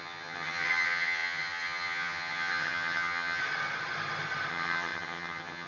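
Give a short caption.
Woodworking machinery running with a steady high whine that swells louder several times, with a few sharp knocks.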